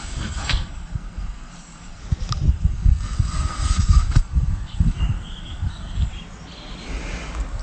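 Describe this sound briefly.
Low rumble of wind and handling noise on a body-worn camera's microphone as the wearer moves about.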